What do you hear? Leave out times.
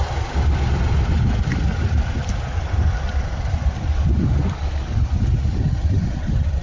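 Wind buffeting the microphone.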